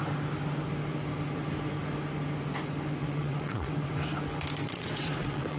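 Steady low hum of a running room appliance, with a few sharp clicks and rustles about three to five seconds in.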